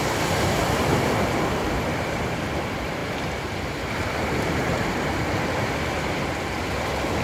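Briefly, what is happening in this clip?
Ocean surf: small waves breaking and washing up a flat sandy beach.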